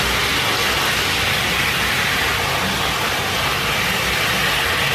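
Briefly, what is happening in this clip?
Handheld bath shower head spraying water steadily onto a small dog and the bathtub floor.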